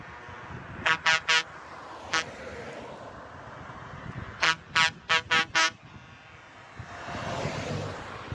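Truck air horns sounding in short toots: three quick toots about a second in, a single toot a second later, then five quick toots around the middle, over steady road noise. Near the end a car drives past close by.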